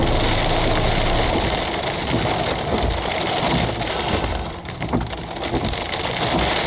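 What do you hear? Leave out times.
Small hail and rain hitting the roof and windscreen of a stopped car, heard from inside the cabin as a dense crackle of many small ticks.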